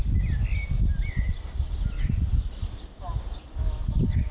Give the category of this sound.
Soundscapes > Nature